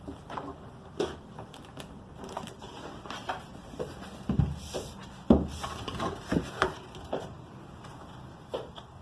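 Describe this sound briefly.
Rigid cardboard box-set packaging being handled and set on a table: scattered light taps, scrapes and rustles.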